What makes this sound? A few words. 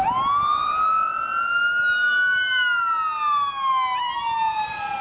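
siren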